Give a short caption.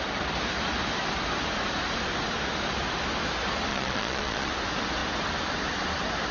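The Ouzoud waterfalls: a steady rush of falling water.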